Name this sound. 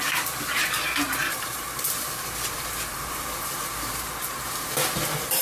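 kitchen utensils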